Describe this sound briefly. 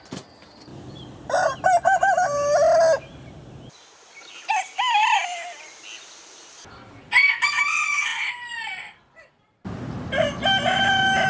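Roosters crowing one after another.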